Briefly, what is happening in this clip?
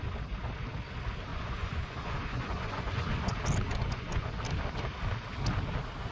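Loud wind buffeting the microphone of a moving vehicle: a dense, fluttering rumble, with a few faint clicks.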